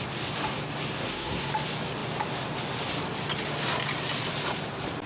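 Paint roller rolling two-part epoxy barrier coat onto a fibreglass boat hull: a soft, sticky hiss that swells and fades with the strokes, with a few faint clicks.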